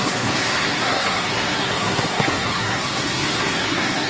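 Steady din of an indoor inflatable play park: a constant rushing noise with faint, distant children's voices in it.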